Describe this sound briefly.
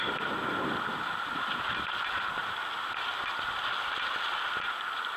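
Mountain bike riding over a muddy, root-strewn woodland trail: a steady hiss of tyres and rushing air, with irregular sharp clicks and rattles from the bike jolting over bumps.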